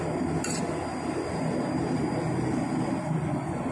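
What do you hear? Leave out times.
Metal spoon clinking and scraping against a ceramic plate of rice in scattered short clicks, over a steady low hum.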